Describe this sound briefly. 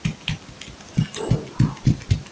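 Light clicks and taps from hands handling rhinestone trim strips on a clear plastic sheet.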